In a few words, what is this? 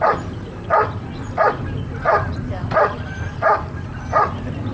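dog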